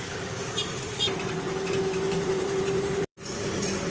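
Vehicle engine running and road noise heard from inside a moving vehicle's cabin, with a steady hum. The sound cuts out for a moment about three seconds in.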